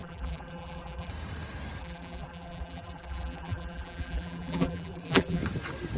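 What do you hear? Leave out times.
A car's front door being opened.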